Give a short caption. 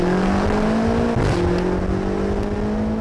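Car engine accelerating hard.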